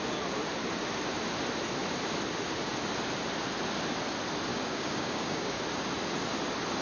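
Mill Creek in flood, about 3,500 cubic feet per second rushing over the diversion dam spillway and down the channel: a steady, unbroken wash of turbulent water.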